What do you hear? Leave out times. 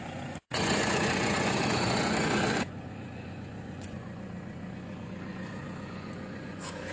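A vehicle engine idling steadily with a low hum.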